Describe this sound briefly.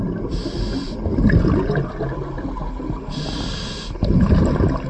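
Scuba diver breathing through a regulator underwater.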